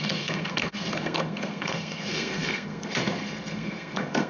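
Scissors cutting through a paper sewing pattern along a curved line, a series of irregular short snips with one sharper snip about three seconds in.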